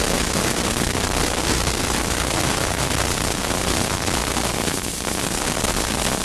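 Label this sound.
static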